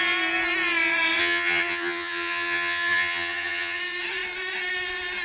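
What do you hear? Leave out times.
Radio-controlled racing boats running at speed: a steady, high-pitched engine whine, with other boats' engine notes rising and falling in pitch as they pass.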